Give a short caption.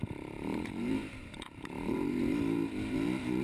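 Husaberg dirt bike engine, heard from the rider's helmet camera.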